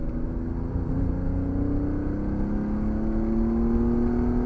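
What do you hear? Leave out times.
Porsche 911 flat-six engine heard from inside the cabin, accelerating hard with its pitch climbing and dropping at each upshift.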